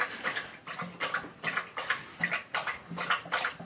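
Dog lapping water from the bowl of a gravity-fed pet water dispenser, a steady rhythm of wet laps about three a second.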